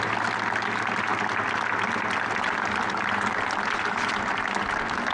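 Audience applauding: dense, steady clapping that starts to die down near the end.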